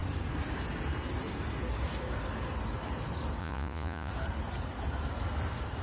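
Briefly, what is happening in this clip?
Outdoor ambience.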